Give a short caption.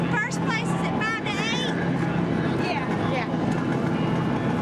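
A steady engine drone.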